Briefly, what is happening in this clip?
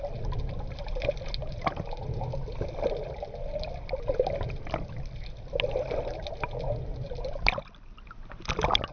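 Seawater sloshing and bubbling around a GoPro carried by a swimmer in the open sea.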